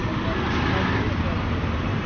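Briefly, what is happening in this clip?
City street traffic: a steady rumble of engines, with vehicle horns honking repeatedly in short toots throughout.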